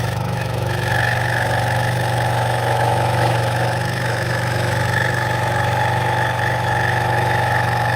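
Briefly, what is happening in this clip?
Scroll saw running steadily, its reciprocating blade cutting through double-stacked wood as the piece is fed around tight curves.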